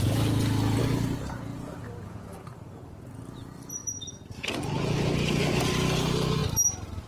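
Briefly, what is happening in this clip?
Small two-wheeler engines, a motorcycle and a scooter, passing close by one after another on a rough track. Each swells up and fades away.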